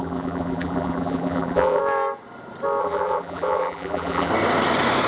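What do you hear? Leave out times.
Amtrak passenger train led by a GE Genesis diesel locomotive approaching, its engine growing steadily louder.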